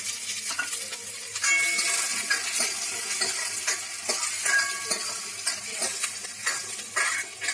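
Chopped onions and garlic sizzling in hot oil in a stainless steel kadai, freshly added, while a steel ladle stirs them with frequent scrapes and clinks against the pan; the sharpest, ringing clink comes about one and a half seconds in.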